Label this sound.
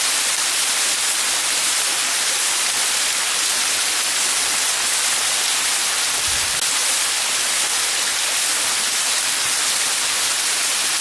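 water flow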